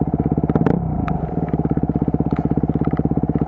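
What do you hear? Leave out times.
Enduro motorcycle engine idling steadily at an even, unchanging pitch.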